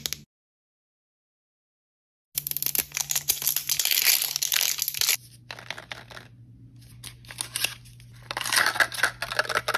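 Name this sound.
wrapper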